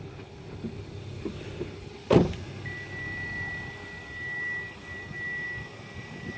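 2011 Hyundai Sonata idling with a steady low hum. About two and a half seconds in, its door shuts with one sharp thump, and then a steady high tone holds on.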